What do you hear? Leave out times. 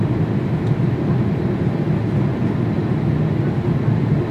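Steady low rumble of jet airliner engines heard at a distance, even in level throughout.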